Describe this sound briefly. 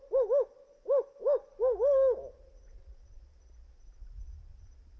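Barred owl hooting: a loud, quick run of about eight hoots, the last one drawn out, in the rhythm of the 'who cooks for you' call. It is the kind of owl hoot that makes a gobbler shock-gobble at dawn.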